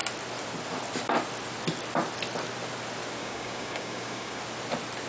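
Sharp clicks of a metal Allen key and small parts being handled against a paintball marker's frame as its grip screws are undone: one loud click a little over a second in, two softer ones around two seconds in, and a faint one near the end.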